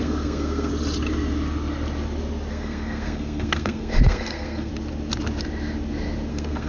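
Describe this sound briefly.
Concrete block and brick spacers scraping and knocking as they are handled and set down on concrete blocks.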